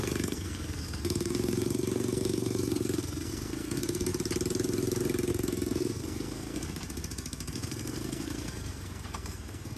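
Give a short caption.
ATV engine running as heard from aboard the moving vehicle.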